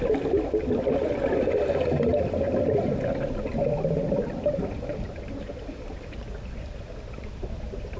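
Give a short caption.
Muffled water sloshing and gurgling around a camera held underwater.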